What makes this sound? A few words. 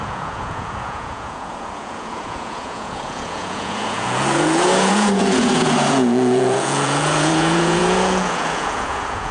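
car engine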